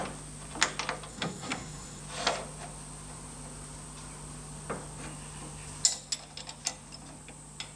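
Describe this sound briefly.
Irregular metal clinks and knocks as a steel roller filing rest is set onto a lathe's compound slide and its hex bolt is tightened with a ring spanner.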